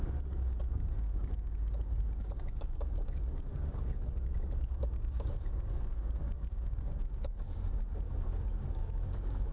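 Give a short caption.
Car driving slowly along a rough dirt track: a steady low rumble of engine and tyres, with wind buffeting the microphone and scattered small knocks and clicks from the bumps.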